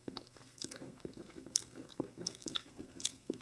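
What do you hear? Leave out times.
Close-miked chewing, with many irregular sharp mouth clicks throughout.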